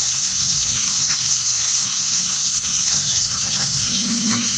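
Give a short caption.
Whole fresh tamban (sardines) deep-frying in hot oil in a pan: a loud, steady sizzle with many small pops and crackles of spattering oil.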